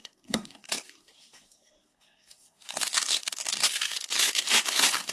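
Foil trading-card pack wrapper being torn open and crinkled by hand: two short crackles in the first second, then a long stretch of dense crinkling from about three seconds in.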